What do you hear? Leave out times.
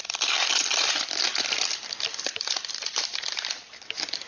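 Foil wrapper of a Donruss Clearly football trading card pack torn open and crinkled by hand.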